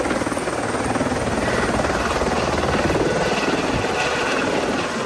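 Airbus H130 (EC130) single-engine turbine helicopter lifting off: loud, fast, even rotor chop over turbine and rotor noise, swelling slightly as it rises off the pad.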